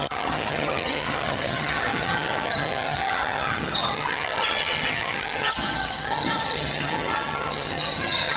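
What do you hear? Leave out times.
Basketball game sounds in a gymnasium: many spectators' and players' voices calling and chattering at once, with a basketball bouncing on the hardwood court.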